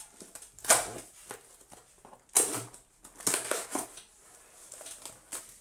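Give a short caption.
A shipping parcel being unwrapped by hand: irregular crinkling, rustling and tearing of plastic and paper packing material, with several louder tearing bursts.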